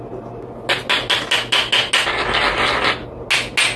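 Hand pepper grinder twisted over a pot, grinding peppercorns: a fast run of crunching clicks starting about a second in, a short continuous grind, then two sharp clicks near the end.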